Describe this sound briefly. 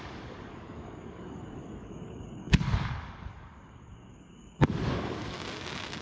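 5-inch aerial canister shells going off.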